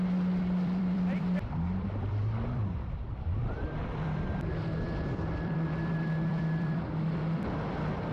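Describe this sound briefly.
Yamaha jet ski engine running at speed, a loud steady drone whose pitch steps up and down several times as the throttle changes.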